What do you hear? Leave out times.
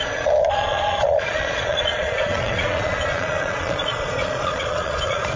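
Radio-controlled toy bulldozer's small electric drive motors and gears whirring steadily as it tracks and turns.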